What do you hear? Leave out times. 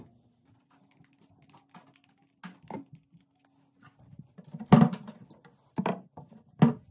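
Cleaning cloth wiping a bathroom sink and countertop, with scattered knocks and clinks of bottles and items moved on the counter.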